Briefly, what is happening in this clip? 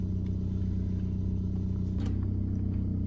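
Car engine idling, a steady low hum heard from inside the cabin.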